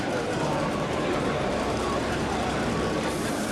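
Din of a crowded trade-show hall, many voices at once, with gas flame effects firing overhead: a low rumble for a couple of seconds and a brief hiss near the end.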